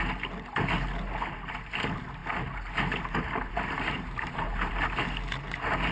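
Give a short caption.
Laser dinghy hull driving through choppy water at speed: water rushing and splashing irregularly along the bow, with steady wind buffeting the microphone.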